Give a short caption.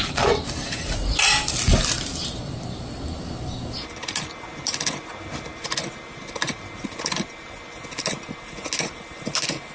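A steamed chive and acorn-flour cake being turned out of a ceramic dish onto a glass cutting board, with a few sharp knocks of dish and knife on the glass.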